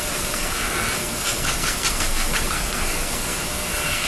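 Small paintbrush working acrylic paint onto bristle paper: soft, scratchy brush strokes, with a quick run of short dabs in the middle.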